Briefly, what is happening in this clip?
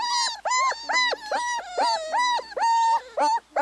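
Young puppy whining.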